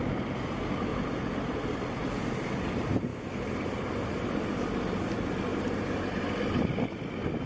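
A marine engine drones steadily at a low pitch, with wind buffeting the microphone and water washing against the hull.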